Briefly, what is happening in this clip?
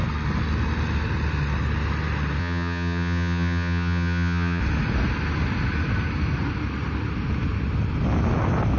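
Kubota M6040SU tractor's diesel engine running steadily under load as it works through mud, with wind buffeting the microphone.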